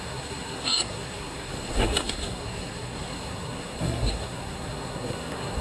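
Songbirds at a seed feeder: one short arched chirp about a second in, then brief fluttering thumps around two seconds and again around four seconds in as birds take off and land.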